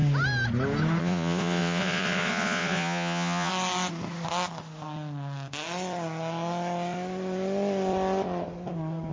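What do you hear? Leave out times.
Rally car engines at high revs, pitch climbing and dropping through gear changes as the cars pass. It comes as a run of short clips cut one after another, each starting abruptly.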